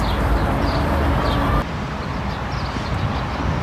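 Small birds chirping in short falling calls over a steady low rumble. The background changes abruptly about two seconds in.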